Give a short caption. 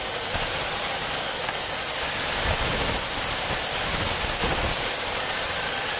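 Band saw running and cutting through a block of wood, a steady hiss.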